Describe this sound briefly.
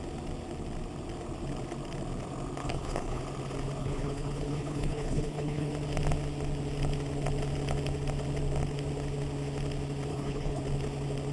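Motorcycle engine running at a steady cruising speed, its note stepping slightly up and down a few times.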